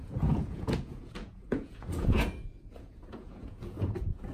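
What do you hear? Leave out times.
Damp laundry being pulled by hand out of a front-loading washing machine drum: fabric rustling, with several irregular knocks and bumps against the machine.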